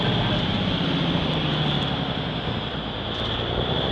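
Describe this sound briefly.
1957 Mack B-75 truck heard from inside the cab while under way: the engine runs steadily over a constant hiss of road and wind noise.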